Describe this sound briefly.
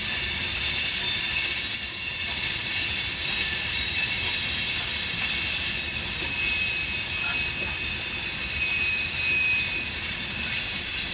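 Loaded rock hopper cars rolling through a curve, their wheel flanges squealing in several steady high tones that shift a little in pitch, over the noise of the rolling wheels.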